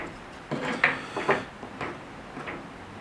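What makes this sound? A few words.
circuit board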